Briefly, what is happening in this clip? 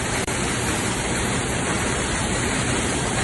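Steady hiss-like noise with a constant low hum underneath, with no distinct events.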